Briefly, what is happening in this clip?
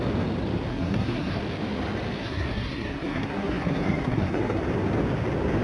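Freight train cars, mostly tank cars, rolling past at close range: a steady rumble of steel wheels on rail with continuous clickety-clack as the wheels cross rail joints.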